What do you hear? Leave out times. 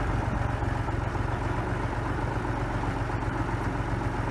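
Massey Ferguson 35 tractor's diesel engine running steadily.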